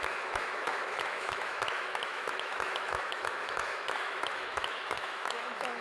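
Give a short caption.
Room full of people applauding.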